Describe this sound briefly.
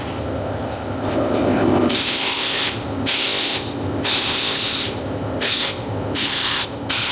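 Stone-guard underbody coating being sprayed in on-off bursts of hissing.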